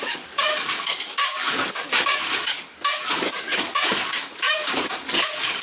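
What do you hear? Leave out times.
Giant friction fire drill: a cedar fence-post spindle driven back and forth by a pulled cord.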